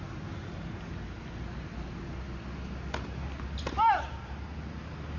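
Steady low traffic rumble around an outdoor tennis court, with two sharp knocks of a tennis ball about three seconds in. Just after them comes a short high call that rises and falls, the loudest sound.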